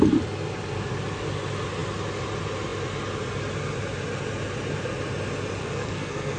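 Steady low rumble and hiss from the stove where a pot of pork sinigang is simmering, with one short thump a fraction of a second in.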